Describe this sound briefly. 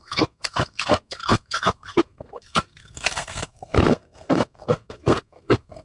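Crushed ice being chewed close to a clip-on microphone.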